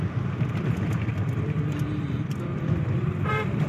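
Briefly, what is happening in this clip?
Steady low rumble of a car's engine and tyres heard from inside the cabin while driving.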